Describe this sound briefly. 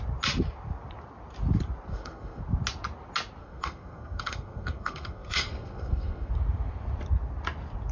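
Irregular sharp metallic clicks and snaps of a rifle's action being worked, the bolt pulled back and a lock being engaged.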